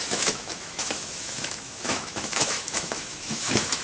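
Scattered soft knocks, clicks and rustles of a person moving about and handling a side-by-side shotgun, with no steady sound beneath them.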